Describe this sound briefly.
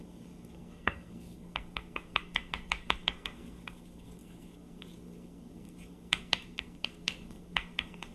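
A spoon clicking against a small ceramic bowl while it stirs ketchup, mayonnaise and condensed milk into a thick sauce.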